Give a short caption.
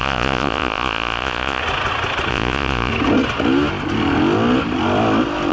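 300 cc two-stroke enduro motorcycle engine running under the rider, its revs rising and falling continually as it rides a rough dirt trail.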